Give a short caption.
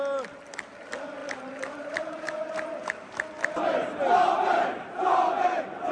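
Football crowd singing a chant.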